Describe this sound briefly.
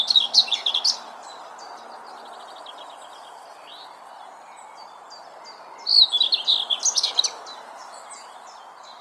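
Common whitethroat singing.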